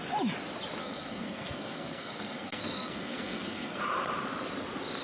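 Insects chirping steadily in the background, with short high chirps repeating every second or two. About half a second in comes a brief falling grunt-like voice, and around four seconds in a single sharp knock.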